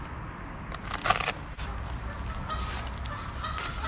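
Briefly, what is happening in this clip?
Rustling and crackling of a fabric bicycle carrier bag and the gear inside it being handled and unpacked, in irregular bursts, over a steady low wind rumble on the microphone.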